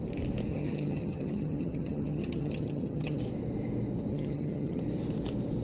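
Small clear plastic bag and nail-art packaging being handled: faint scattered crinkles and clicks, mostly in the second half, over a steady low background hum.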